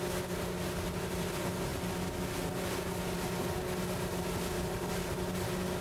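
Bay boat's outboard motor running steadily at cruising speed: a constant drone with a low, even hum, mixed with rushing wind and water noise.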